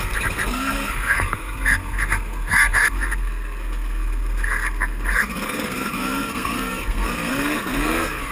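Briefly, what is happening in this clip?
Dirt bike engine running under the rider, its pitch repeatedly climbing and falling as the throttle is worked over a rough dirt trail.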